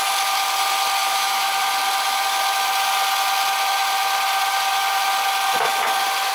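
The tape mechanism of an opened Philips DVD755VR VCR running a VHS cassette: a steady hiss with a few faint, steady high whines, and a couple of light clicks about five and a half seconds in. The tape is winding evenly without stuttering.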